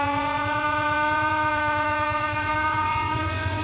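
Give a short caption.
Motorcycle-mounted electric rotor siren.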